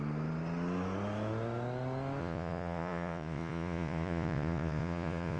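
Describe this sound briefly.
Motorcycle engine accelerating through the gears while riding.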